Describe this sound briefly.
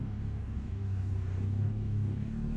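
Engine of a lifted, modified Fiat 500 off-roader working at low revs as it crawls over rough dirt.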